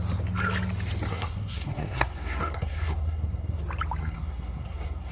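Water sloshing and a few small splashes as a musky is held in the river beside a kayak and released, over a steady low hum.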